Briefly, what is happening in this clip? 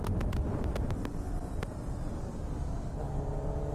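Kawasaki Ninja sport motorcycle engine pulling in gear at road speed, its pitch rising slowly, with wind rush on the microphone.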